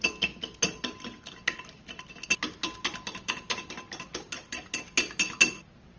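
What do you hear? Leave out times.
An egg knocked on a ceramic plate.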